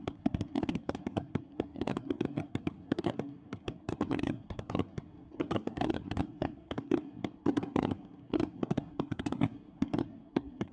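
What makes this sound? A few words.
fireworks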